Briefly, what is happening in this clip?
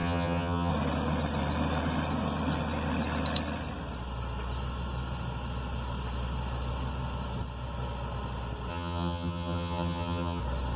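Caterpillar 120K motor grader's diesel engine running steadily while the blade cuts into a roadside bank.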